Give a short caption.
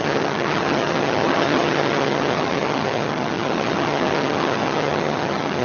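Wind blowing.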